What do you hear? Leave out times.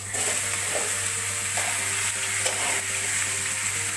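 Chopped bottle gourd hitting hot oil in an aluminium kadai.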